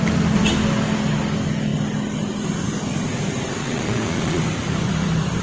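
Motorcycle and road traffic passing close by: a steady engine drone with road noise, easing off slightly toward the end.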